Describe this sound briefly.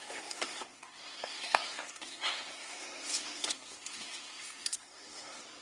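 Gloved hands handling engine wiring, scattered small plastic clicks and rustling as the coolant temperature sensor wire is worked free of its clips.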